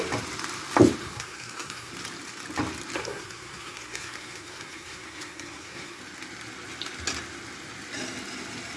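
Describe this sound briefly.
Beef chunks frying with a steady sizzle as they are browned in a pan, while a metal spoon stirs and turns them, knocking and scraping against the pan at irregular moments.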